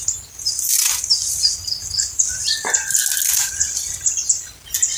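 Scissors snipping through water celery stems: a few faint snips about one, three and five seconds in. Birds chirp faintly throughout.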